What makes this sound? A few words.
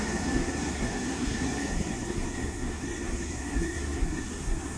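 RC truck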